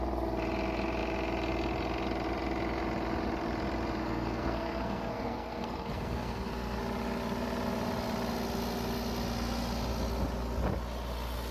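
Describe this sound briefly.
Kubota U35-4 mini excavator's diesel engine running steadily, heard close by as the machine sits still.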